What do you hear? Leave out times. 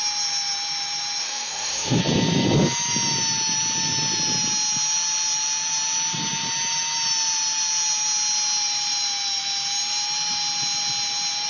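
Handheld rotary tool with a small wire wheel running at a steady high whine while polishing the bare metal of a diecast toy car body.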